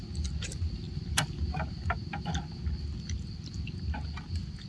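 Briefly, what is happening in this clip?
A person eating noodle soup: chewing and slurping noodles.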